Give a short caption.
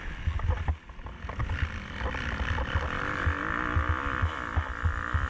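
KTM 250 SX-F single-cylinder four-stroke motocross bike engine under race load, revving up and falling back again and again through the corners and gear changes.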